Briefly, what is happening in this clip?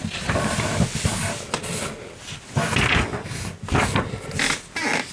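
Felt-tip marker scratching on paper in short irregular strokes, with sheets of paper rustling as they are handled.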